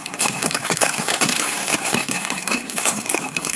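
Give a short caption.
Machete cutting sugarcane stalks amid the crackle and rustle of dry cane leaves: many sharp cracks and snaps, irregular and close together.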